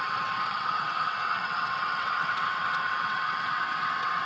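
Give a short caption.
Murphy Models 201 class model diesel locomotive with a DCC sound chip running with its train: a steady, thin simulated diesel engine sound from the model's small speaker, mixed with the whir of wheels rolling on the model track.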